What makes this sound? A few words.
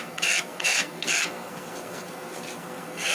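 sandpaper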